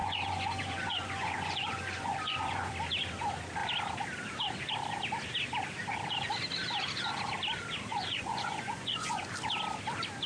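Several wild birds calling at once. One repeats a short mellow note about twice a second beneath quick, high chirps and down-sweeping whistles from others.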